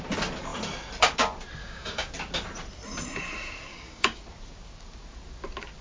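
A flat-head screwdriver prying at a lawnmower's plastic air filter box: scattered clicks, scrapes and small knocks of metal against plastic, with a couple of sharper knocks.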